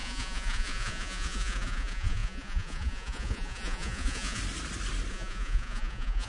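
Street traffic on a wet, slushy road: a hiss of tyres through slush that swells twice as vehicles pass, over a low wind rumble on the microphone.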